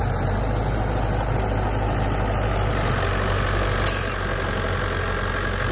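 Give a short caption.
Diesel engine of a Komatsu D31P crawler bulldozer running steadily.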